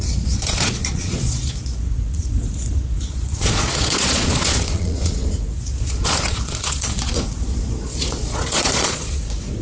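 Intermittent crinkling and rustling, as of a paper surgical drape or wrapper being handled, in several short bursts with a sharp click about six and a half seconds in.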